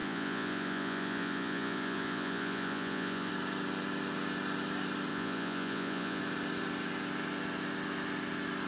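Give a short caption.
Engine-driven inflator fan running steadily at a constant speed, blowing cold air into a hot air balloon envelope during cold inflation.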